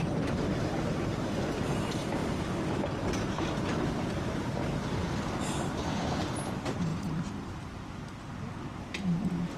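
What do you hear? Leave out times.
Narrow-gauge electric tram car running on 2 ft 9 in track: steady wheel rumble with sharp clicks and clatter from the rails.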